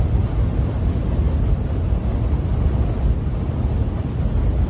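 Strong blizzard wind blowing steadily, a dense rushing noise with no gusts or breaks; it cuts off abruptly near the end.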